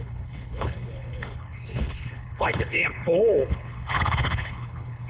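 A horse pawing and scraping at dry ground with a front hoof, testing the spot to see if she can roll, with a short noisy rush about four seconds in. Crickets chirp steadily throughout.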